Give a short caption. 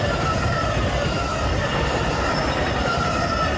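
Two passenger trains rolling past in turn. First a Metra bilevel commuter train's coaches go by and fade away.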